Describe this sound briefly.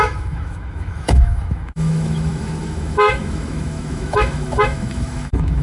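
Car horns of a series of different cars, among them a Lexus and Toyotas, pressed one after another. Most are short single beeps.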